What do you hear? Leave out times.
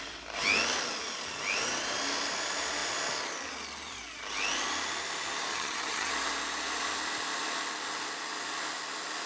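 Electric hand drill boring into a motorcycle's gear shift lever, running in long stretches with its motor winding up at each start.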